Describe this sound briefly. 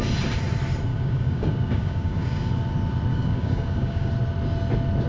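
Passenger train running, heard from inside the carriage.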